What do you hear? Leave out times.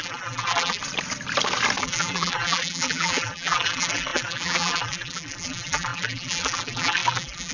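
A block of wet sand-cement mix squeezed and crumbled by hand in a plastic tub of water: water sloshing, trickling and pouring off the hands, with irregular gritty squelches and a few sharp clicks.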